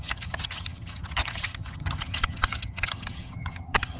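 Energy gel sachets crinkling and running-shorts fabric rustling as the gels are pushed into the small waistband stash pockets. It comes as a steady run of small, irregular crackles.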